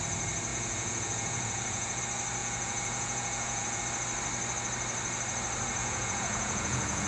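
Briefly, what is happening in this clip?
Stepper motor turning a self-centering turntable as a laser engraver's rotary axis, running during a rotary test.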